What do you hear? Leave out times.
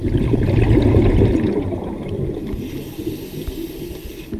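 Muffled water sloshing and bubbling as heard through an underwater camera.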